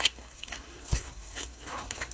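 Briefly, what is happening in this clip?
Close-miked eating sounds: a person chewing soft naan bread soaked in butter chicken curry and spoonfuls of biryani rice, with frequent wet lip smacks and mouth clicks at an irregular pace.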